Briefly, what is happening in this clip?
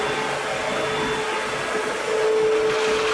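ILIFE W90 cordless upright wet-dry vacuum running in dry mode, with no water fed to the roller: a steady motor whine over rushing air.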